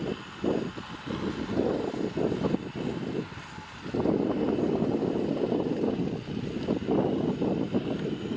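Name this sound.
tractor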